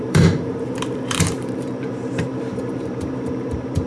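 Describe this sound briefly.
Kitchen knife blade chopping into the hard inner shell of a young coconut: about a dozen sharp knocks in uneven groups of two or three, cracking the shell open.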